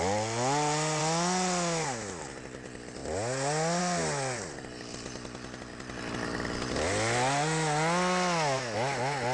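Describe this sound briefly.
Chainsaw revving through cuts in an ash tree's limbs.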